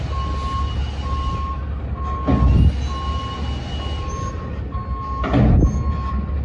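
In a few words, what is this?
garbage truck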